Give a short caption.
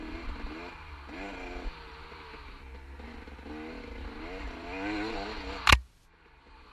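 Dirt bike engine revving up and down over and over as the throttle is worked, with a steady low rumble underneath.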